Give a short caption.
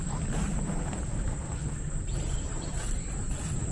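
Steady, high-pitched insect chorus in summer woodland, with footsteps swishing through tall grass and a low rumble underneath.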